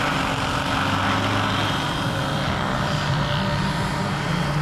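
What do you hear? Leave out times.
Large-scale electric RC model helicopter (Vario AS350 Ecureuil) in flight: a steady whine of several held tones from its electric drive and rotors.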